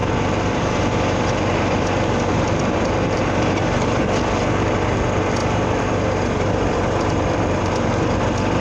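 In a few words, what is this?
utility vehicle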